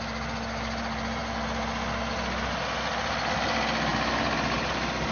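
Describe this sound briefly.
Case 770 Agri-King tractor's four-cylinder engine running steadily while pulling a twelve-wheel hay rake through cut hay.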